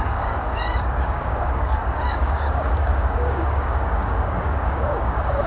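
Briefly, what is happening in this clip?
Young German Shepherd puppies squeaking and whimpering.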